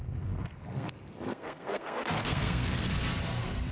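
Fireworks by Pirotecnia Alpujarreña opening a show: rapid bangs and crackles of bursting shells over a continuous low rumble, getting denser and louder about two seconds in.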